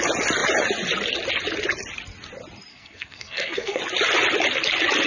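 Shallow lake water splashing and sloshing as a Newfoundland dog wades and paws at a floating toy, easing off about two and a half seconds in, then picking up again.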